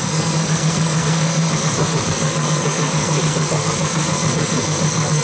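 Cordless drill driver running at its maximum speed, turning the plastic gears of a 3D-printed yarn winder: a steady mechanical whir with a low hum. The yarn is winding evenly, with nothing snagging.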